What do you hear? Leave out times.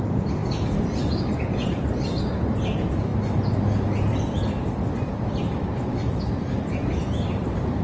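Outdoor ambience: a steady low rumble, with small birds chirping in many quick, short, high calls.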